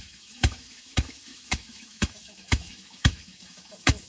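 Knife chopping on a cutting board: sharp, even strokes about two a second, with a slightly longer pause before the last one near the end.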